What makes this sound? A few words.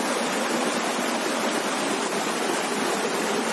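waterfall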